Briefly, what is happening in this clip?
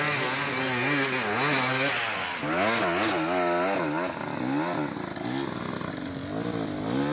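Enduro dirt bike engine revving hard, its pitch rising and falling over and over as the throttle is worked to drive up a steep dirt climb.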